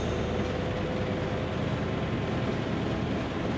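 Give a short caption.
V8 diesel engine of an Isuzu KC-LV380L route bus heard from on board.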